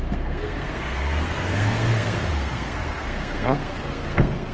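Car engine running at low revs over a steady low rumble. Its pitch rises and falls once around the middle, and there is a single sharp knock near the end.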